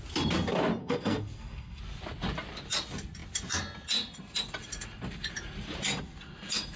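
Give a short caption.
Scattered clicks, knocks and rattles from the driver moving about and handling gear in a drag car's cockpit.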